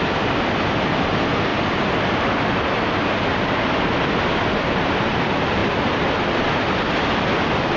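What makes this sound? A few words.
ocean surf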